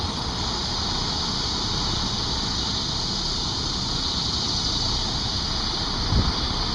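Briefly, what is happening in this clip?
Steady wind noise buffeting the microphone, a low flickering rumble under a constant hiss.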